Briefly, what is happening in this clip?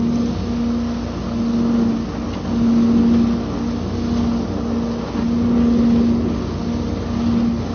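Trailer-mounted leaf vacuum running steadily with an even engine-and-fan hum.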